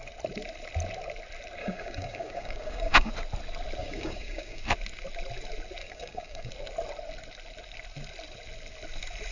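Water gurgling and trickling, heard underwater, with two sharp clicks about two and a half and four and a half seconds in.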